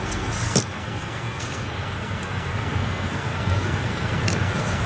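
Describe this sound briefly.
Scattered light metallic clicks and clinks of a screwdriver working a motorcycle battery's terminal bolts, over a steady low rumble like road traffic.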